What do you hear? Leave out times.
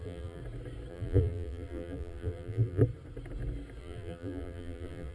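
Low, dull rumble of wind and choppy water moving against a moored vessel.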